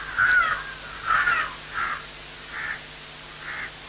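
A bird calling repeatedly outdoors: about five short calls roughly a second apart. The first is the loudest and the rest grow fainter.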